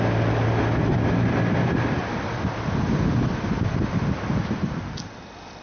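A motor vehicle's engine running close by: a low steady hum with an uneven rumble, which drops away about five seconds in, leaving quieter street ambience.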